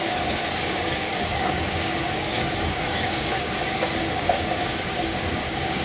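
Bathroom sink tap running steadily and faintly.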